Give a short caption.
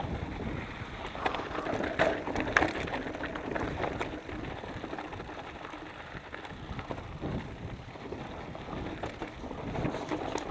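Specialized Enduro Comp 650b mountain bike riding over rocky singletrack: Maxxis Minion tyres crunching over gravel and loose stones with the bike rattling, and sharp knocks as the wheels hit rocks.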